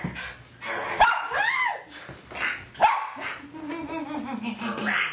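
Miniature Schnauzer barking: several sharp barks a second or two apart.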